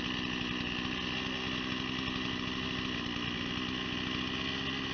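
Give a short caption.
A small engine running steadily at a constant speed.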